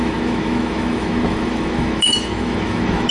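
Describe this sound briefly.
A metal spoon clinking against a glass canning jar and a stainless steel pot while pickles are spooned out.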